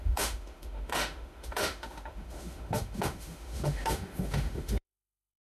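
Plastic retaining clips of a Lenovo ThinkPad E16's rear cover snapping apart one after another as the cover is worked off the laptop body: about seven sharp snaps in five seconds, with plastic handling noise between them.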